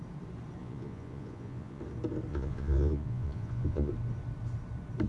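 Fillet knife cutting pin bones out of a tilefish fillet on a wooden cutting board, with louder cutting sounds about halfway and near the end and a few sharp taps just before the end, over a steady low hum.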